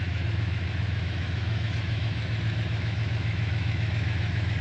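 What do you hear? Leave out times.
Approaching freight train hauled by GE U20C diesel-electric locomotives.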